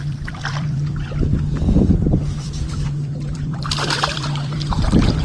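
A boat's motor hums steadily while a hooked bass is fought, with two louder splashes of water about one and a half and four and a half seconds in.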